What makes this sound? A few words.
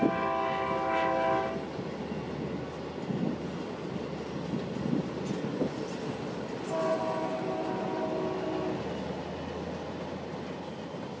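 train horn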